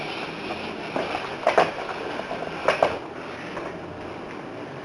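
Mini RC crawler with twin small electric motors driving a Tamiya 1/32 Mini Monster gearbox, running with a steady whir. Several sharp plastic knocks come in two pairs, near two and three seconds in, as the crawler tips off a stack of books and lands.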